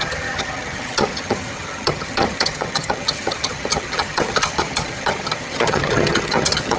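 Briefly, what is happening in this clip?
Hand screwdriver tightening the screws of the white plastic clamps that hold the seeder's handle tube.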